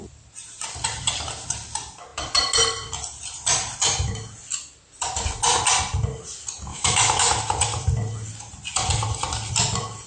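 Wire whisk beating rice-flour and iced-water batter in a glass bowl: a quick, uneven run of clicks and taps as the wires strike and scrape the glass.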